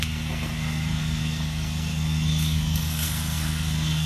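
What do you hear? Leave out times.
Gas pressure washer's single-cylinder Honda engine running steadily, a constant low hum that holds one pitch.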